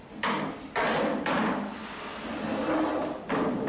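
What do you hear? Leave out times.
Plastic school chairs being moved on a hard stage floor: a series of loud knocks and thuds, about five.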